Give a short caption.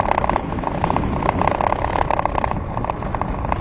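Wind buffeting the microphone of a handlebar-mounted camera on a moving bicycle, an irregular gusty rumble, with tyre noise from wet tarmac underneath.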